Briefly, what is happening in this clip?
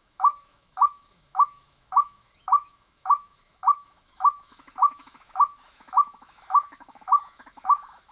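White-breasted waterhen (ruak-ruak) call.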